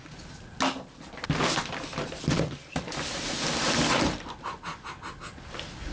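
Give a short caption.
A cardboard shipping box is handled and opened, with a run of sharp knocks, thuds and crackles of cardboard.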